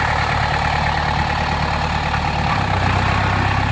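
Land Rover Perentie's diesel engine running steadily at low revs.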